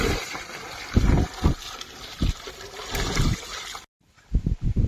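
Water being poured into a pan of frying crab curry masala, trickling and splashing, with a few dull low knocks.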